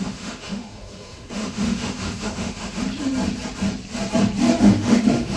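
Repeated back-and-forth rubbing strokes of wood, several a second, going quieter for a moment about half a second in.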